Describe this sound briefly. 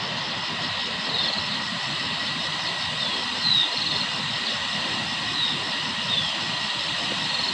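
Steady insect drone in the trees, with scattered short, falling high chirps from small birds.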